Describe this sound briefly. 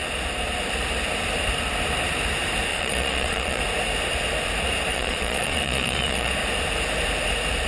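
Honda XRE 300 single-cylinder engine running at a steady cruise, with wind rushing over the microphone. The level swells slightly now and then.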